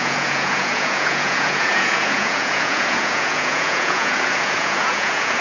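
Steady rush of water from a waterfall, an even hiss with no breaks.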